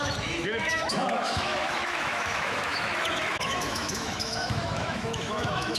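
Live basketball game sound in a gym: several voices shouting and talking, with a ball bouncing on the hardwood. The crowd noise swells briefly about two seconds in.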